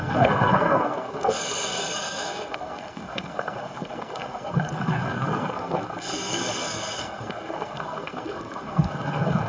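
A scuba diver breathing through a regulator underwater: two hissing inhales, each about a second long, alternating with the rumble of exhaled bubbles.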